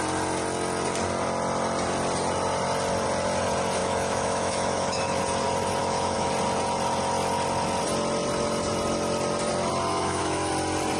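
Automatic bottle-filling machine and its conveyor running: a steady motor hum with a few faint ticks, its pitch shifting slightly near the end.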